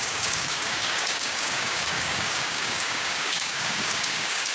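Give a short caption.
Steady rainfall, an even hiss with individual close drops ticking.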